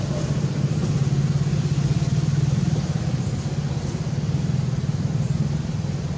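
Low, steady hum of a motor vehicle's engine, growing louder over the first few seconds and then easing off.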